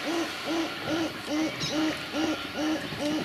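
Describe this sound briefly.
An animal's call.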